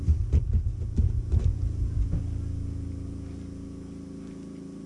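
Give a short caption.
Handling noise through the tabletop.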